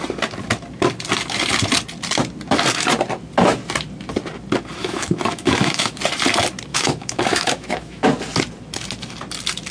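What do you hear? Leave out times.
Trading-card pack wrappers crinkling and being torn open, in quick irregular crackles, as packs of 2023 Panini Contenders football cards are opened and handled.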